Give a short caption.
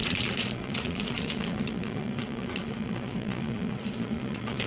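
Clear plastic packaging of an IV macro administration set crinkling and rustling as it is handled and opened.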